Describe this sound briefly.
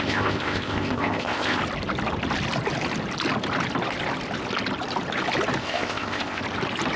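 A kayak paddle dipping and pulling through lake water, with a continuous run of small splashes.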